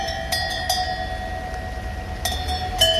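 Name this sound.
chimes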